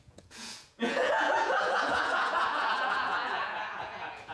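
Women laughing hard. The laughter breaks out loudly about a second in and carries on, easing a little near the end.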